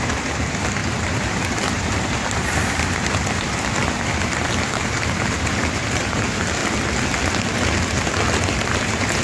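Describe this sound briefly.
Heavy rain falling steadily on a tent.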